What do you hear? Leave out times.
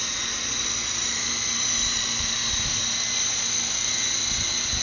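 Electric motor and rotor blades of a small indoor remote-controlled toy helicopter in flight.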